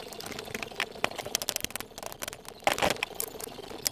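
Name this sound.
wrench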